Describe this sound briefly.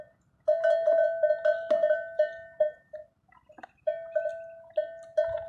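A camel's neck bell clanking in irregular runs of quick strikes as the camel works its head, with a few short pauses. Sharp clicks from the camels chewing bone run through it, a habit the uploader puts down to pica from a lack of salt and minerals.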